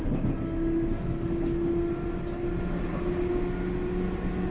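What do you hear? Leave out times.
Running sound of a Sotetsu 8000 series electric train with a Hitachi GTO-thyristor VVVF inverter.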